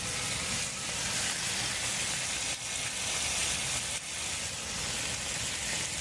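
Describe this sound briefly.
New York strip steaks searing in oil on a hot propane flat-top griddle, with asparagus alongside: a steady sizzle.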